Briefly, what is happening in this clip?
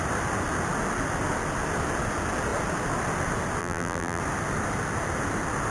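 Waterfall falling into a rock pool: a steady, unbroken rush of water.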